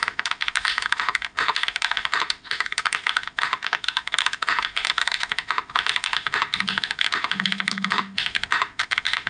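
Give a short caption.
Fast, continuous typing on a Square80 mechanical keyboard with lubed linear switches (Cream stems in Gateron Yellow milky housings) on a 4 mm aluminium plate, with GMK ABS keycaps and no sound dampening.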